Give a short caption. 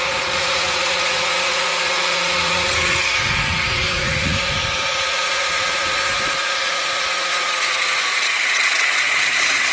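Angle grinder running and grinding into the metal post of an old basketball hoop set in concrete: a steady high motor whine over a harsh grinding hiss.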